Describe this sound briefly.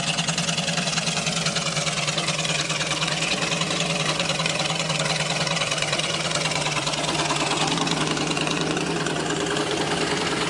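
Chevrolet 350 small-block V8 mounted in a riding lawn mower, running steadily at idle through short exhaust headers.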